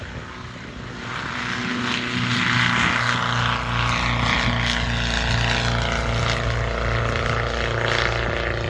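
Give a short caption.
The propeller engine of an 80% scale Fokker D.VII replica biplane (a Valley Engineering engine with reduction drive) running at full power on takeoff and climb.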